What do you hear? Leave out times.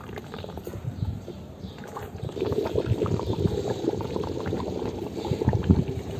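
Thick fish curry simmering in a steel pot, bubbling and popping irregularly.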